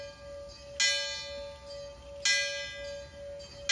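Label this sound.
locomotive bell and whistle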